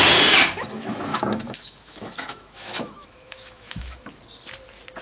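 Cordless drill driving a screw into timber: the motor whines for about a second, rising slightly in pitch, then stops suddenly. Faint light knocks follow.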